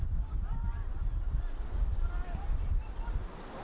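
Wind buffeting the microphone with a loud, gusting low rumble, with faint distant shouts from footballers and spectators on the pitch.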